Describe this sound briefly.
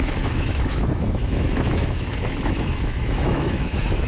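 Wind buffeting the microphone of a mountain bike rider's camera on a downhill trail. Under it, tyres run over dirt, and the bike rattles and knocks repeatedly.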